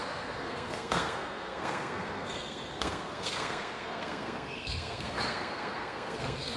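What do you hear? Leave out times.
Squash rally.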